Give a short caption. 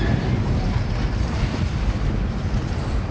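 Freight boxcars rolling past on steel rails, the wheels giving a steady rumble with light clicking over the rail joints.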